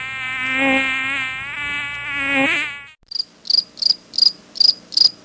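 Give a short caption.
A mosquito's wavering whine.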